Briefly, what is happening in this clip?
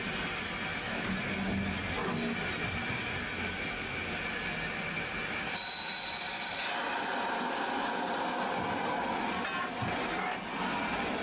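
Steady hiss and running noise of a heritage railway locomotive, heard from inside its cab as the train moves.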